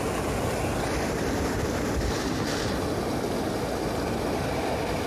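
Steady rushing of a mountain river, an even wash of water noise with no break.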